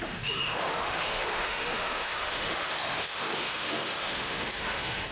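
Storm heard from inside a ship's lounge: a loud, constant rushing of sea and wind against the hull and windows, with a few brief high squeaks and knocks from the ship's structure and fittings.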